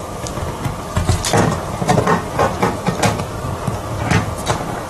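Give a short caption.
K'nex plastic rods and connectors clicking and snapping together as they are handled and fitted, in scattered sharp clicks at irregular intervals with short quiet stretches between.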